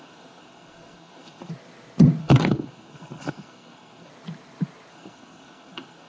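Two loud knocks close together, the second trailing into a brief rattle, as the camera is picked up and moved, then a few faint taps.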